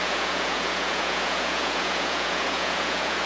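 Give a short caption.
Steady, even rush of water from Buttermilk Falls, a tall cascade running high after several days of rain.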